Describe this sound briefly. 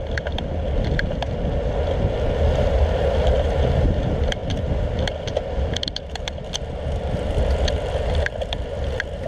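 Wind buffeting and road noise picked up by a handlebar-mounted camera on a moving road bike, with frequent small clicks and rattles from the road surface.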